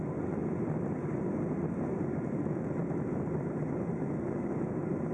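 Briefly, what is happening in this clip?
Boeing 777-200's General Electric GE90 turbofan heard from inside the cabin during the landing rollout, with thrust reversers deployed.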